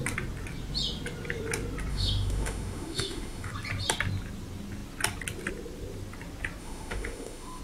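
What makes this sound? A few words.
bird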